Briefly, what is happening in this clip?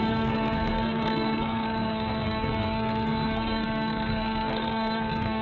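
Electric motor and propeller of a Beta 1400 RC model plane running at steady throttle, a steady whine heard from the onboard camera over the rush of wind.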